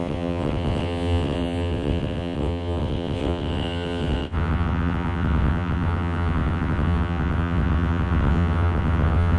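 Toronto subway train pulling into the station, its wheels giving a high squeal over a loud rumble. About four and a half seconds in, the sound cuts to the steady low rumble inside the subway car.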